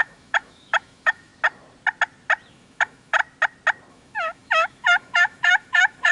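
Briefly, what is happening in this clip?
Hen turkey yelps on a turkey call, loud and close, in three runs.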